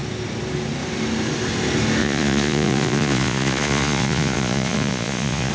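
A motor engine running steadily, growing louder about one and a half seconds in.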